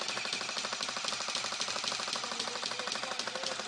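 Airsoft electric rifle firing a long full-auto burst: a fast, steady mechanical rattle, with sharper cracks of shots about four a second over it.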